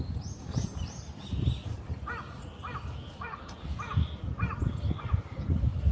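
A crow cawing, about six caws in quick succession in the middle, with a few short higher chirps from another bird near the start. Low thuds and rumble run underneath.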